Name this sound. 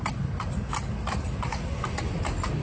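horse hooves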